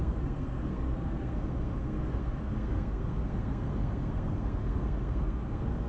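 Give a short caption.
Car driving at road speed: a steady hum of tyres and engine, with no change in pace.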